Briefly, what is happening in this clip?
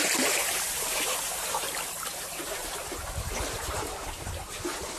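Shallow seawater washing and trickling over rocky reef at the water's edge, coming in gentle surges.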